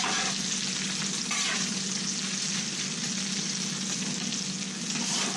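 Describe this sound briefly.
Chorizo refried beans frying in bacon grease on a Blackstone steel flat-top griddle: a steady sizzle, with a metal spatula repeatedly scraping and chopping across the griddle top.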